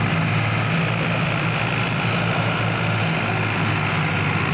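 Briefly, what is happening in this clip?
Two three-cylinder diesel tractors, a Mahindra 265 DI and a Sonalika DI 35, running hard under load as they pull against each other on a chain in a tug-of-war; a loud, steady engine drone, with people's voices shouting over it.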